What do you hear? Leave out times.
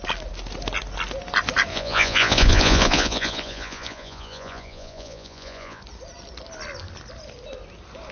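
Waterbirds calling.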